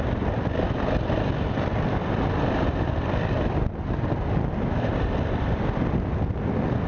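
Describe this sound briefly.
The single-cylinder engine of a KTM 690 Enduro R dirt bike running steadily while riding, mixed with wind rush on the microphone.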